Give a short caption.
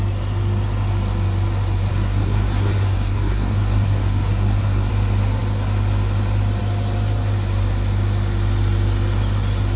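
Diesel engine of a long-reach Hitachi ZX120 excavator running steadily with a deep hum as the boom digs mud.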